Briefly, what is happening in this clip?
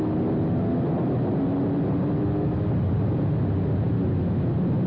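Aprilia Tuono V4 1100 RR's V4 engine running hard around a race track, its revs repeatedly climbing and falling through the gears and corners. Heard onboard at speed over a steady rush of wind.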